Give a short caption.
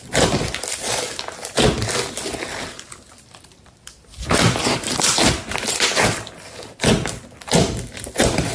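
Thick clay slime being squished, pressed and pulled apart by hand, giving off irregular sticky crackles and pops.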